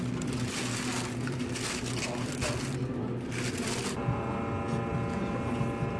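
Thin plastic takeaway bag crinkling and rustling as iced drink cups are slid into it. It stops abruptly about two-thirds of the way in and gives way to a steady hum made of several tones.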